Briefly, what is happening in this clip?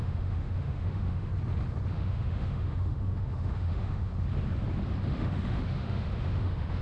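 Fountain 47 powerboat's triple 1350 hp engines running steadily, a low even drone, with wind buffeting the microphone and water noise from the hull.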